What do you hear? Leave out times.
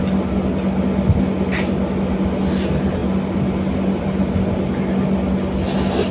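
Air conditioner running in the background with a steady hum and a constant low tone. A few short hissy slurps of drinks through straws come over it.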